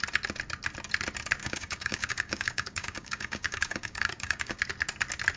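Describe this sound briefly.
Typing on a Mekanisk Klippe mechanical keyboard with Salmon Alps switches, PBT dye-sub keycaps and a stainless steel plate: a dense, continuous clatter of key presses.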